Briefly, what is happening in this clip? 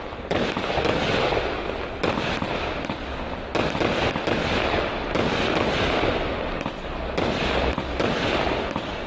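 Lesli Bürgermeister firework battery firing.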